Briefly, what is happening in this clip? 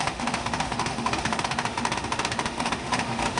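Trophy Truck's race engine idling loudly and steadily, with a rapid, rough pulsing beat and no revving.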